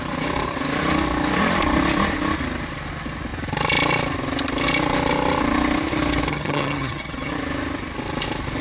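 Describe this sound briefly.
Dirt bike engine running on a rough trail, its pitch rising and falling with the throttle, with rattling and scraping from the terrain.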